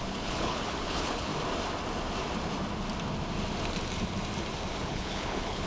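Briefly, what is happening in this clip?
Heavy storm rain and wind on a moving car: a steady rushing noise with no breaks.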